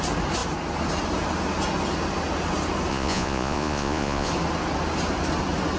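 Steady in-flight cabin noise of a Boeing 777-300ER airliner: the even rush of airflow and engines with a low hum underneath, and a few faint light clicks now and then.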